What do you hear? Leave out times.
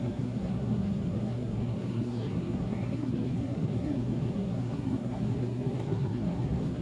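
Steady mechanical hum with a few held low tones and an even level throughout. A few short, high bird chirps come and go over it.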